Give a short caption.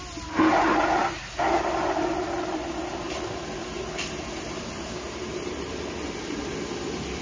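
A tap opened suddenly, sending a strong stream of water splashing into a plastic bucket; a steady rushing splash throughout.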